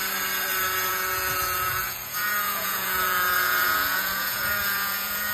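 Handheld power tool, apparently an angle grinder, running and cutting a large tile with a steady motor whine. The whine dips briefly about two seconds in, wavers in pitch as it bites, and stops abruptly near the end.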